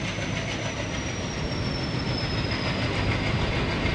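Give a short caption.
Diesel-hauled passenger train running, heard from an open coach doorway: wheels clicking over the rails and the coach rattling, over a low steady drone.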